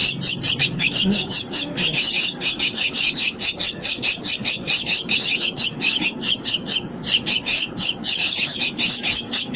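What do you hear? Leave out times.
Javan myna nestling begging.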